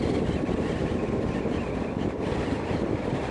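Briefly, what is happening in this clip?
Wind rushing over a motorcycle rider's helmet-mounted microphone at about 40 mph, with the motorcycle's engine running steadily underneath and a faint steady whine coming and going.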